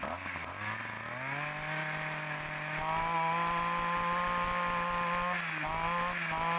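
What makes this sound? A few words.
brush cutter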